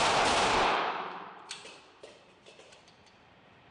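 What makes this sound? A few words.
pistol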